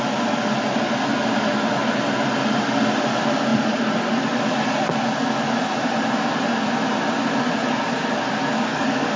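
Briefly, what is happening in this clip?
Beef patties frying in oil in a frying pan over a steady hum.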